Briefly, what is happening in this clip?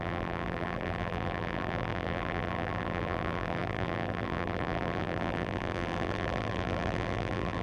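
Freight train's diesel locomotives approaching with a low engine rumble that grows louder, sounding the air horn.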